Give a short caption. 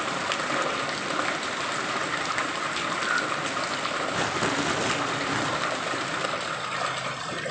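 Steady rain falling on a flooded paved surface, drops splashing into the shallow standing water, with water trickling down a wall.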